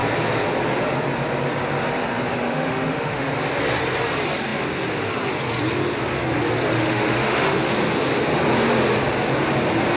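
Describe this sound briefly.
A pack of dirt late model race cars' V8 engines running hard around the oval, a loud continuous howl that swells and eases as the cars sweep past.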